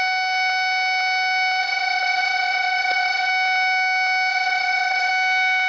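AOR AR1000 wide-range scanner receiver sounding a steady, high buzzing tone from its speaker, with faint ticks about twice a second: the audio of a radio signal it is picking up.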